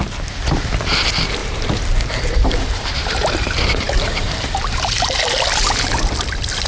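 Cast net being hauled in hand over hand by its rope, with small knocks and rubbing of the line. About five seconds in the net is lifted from the water and water pours and trickles off the mesh.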